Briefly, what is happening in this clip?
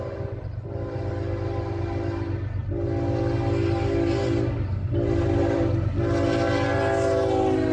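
A train approaches with a steady low rumble.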